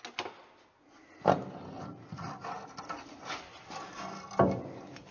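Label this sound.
power tool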